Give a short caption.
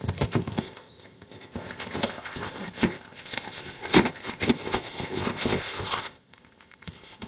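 A cardboard collection box and its clear plastic tray being opened and handled.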